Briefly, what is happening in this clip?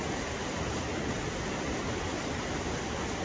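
Steady, even rushing of a mountain stream's flowing water in a snowy valley.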